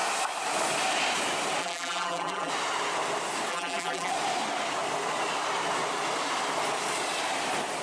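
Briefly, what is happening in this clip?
Electric multiple unit (EMU) local train passing close by, its wheels clattering over the rail joints.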